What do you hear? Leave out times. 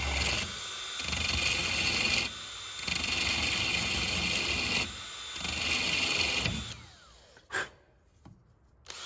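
Cordless drill spinning a rotary burr against broken plastic, grinding down a fractured surface so that a hole can be drilled there.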